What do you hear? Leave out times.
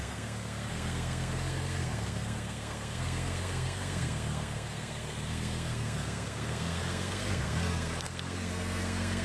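Audi R8 engine running at low speed as the car reverses and manoeuvres out of a tight parking space.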